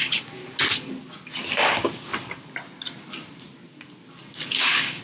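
Bible pages being turned and flipped by hand: a series of short papery rustles and swishes, the loudest a little before the end.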